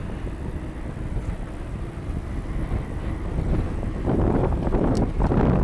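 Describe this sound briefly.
Wind buffeting the microphone of a camera on a moving bicycle.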